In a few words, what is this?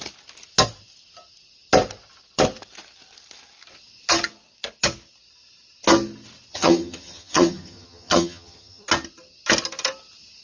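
wood chopping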